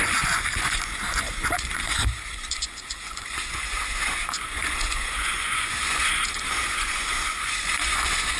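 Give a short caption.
Skis sliding and scraping over packed snow on a downhill run, with wind on the action-camera microphone.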